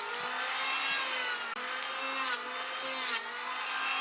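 Electric hand planer running on wood, a steady motor whine that wavers slightly in pitch as it cuts.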